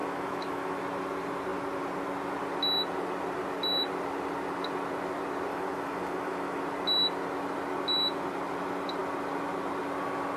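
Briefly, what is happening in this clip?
Induction cooktop running with a steady hum, its cooling fan and coil going continuously.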